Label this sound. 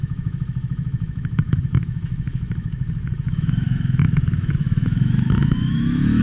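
motorcycle engine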